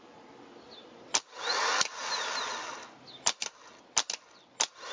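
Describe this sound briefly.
Mitsubishi starter motor from a 2002 Mazda Tribute, bench-tested off the car.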